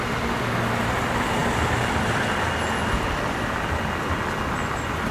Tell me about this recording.
A busy day in the city center. Recent research indicates that this is one of the noisiest points in the city. Recorded with ZoomH8